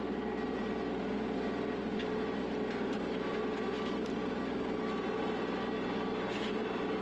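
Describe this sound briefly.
Kubota L3301 tractor's three-cylinder diesel engine running steadily under throttle.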